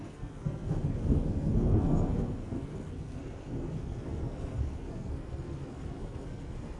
Thunder - near and distant rumblings